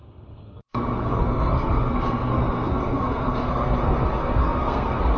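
Steady car cabin noise of driving: a faint hum for about a second, then, after an abrupt cut, much louder steady tyre and engine noise at highway speed, heavy in the low end.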